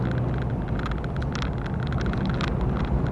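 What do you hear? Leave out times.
Lorry cab interior while cruising on a motorway: a steady engine drone under continuous tyre and road noise.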